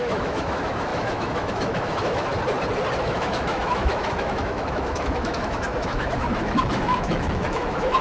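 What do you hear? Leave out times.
Amusement-ride car rolling along its track, a steady running noise throughout, with a few faint voices calling out now and then.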